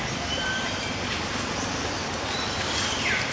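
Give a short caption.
A few short, high-pitched animal calls over a steady outdoor background hiss.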